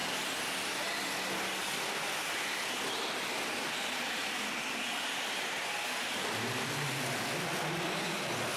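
Electric radio-controlled 4WD short course trucks racing on a dirt track: a steady, loud din of motor and gear whine and tyres on the dirt, with a low hum rising for a couple of seconds about six and a half seconds in.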